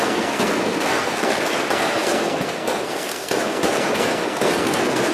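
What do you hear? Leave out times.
Strings of firecrackers going off in a dense, continuous rattle, the loudness jumping up suddenly a few times.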